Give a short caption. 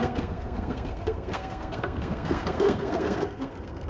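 Busy crowd moving through a large, echoing airport hall: many scattered sharp clicks and footsteps on the hard floor.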